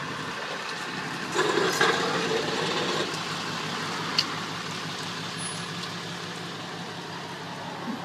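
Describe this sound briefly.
Wheel-lift tow truck's engine running steadily while towing a car.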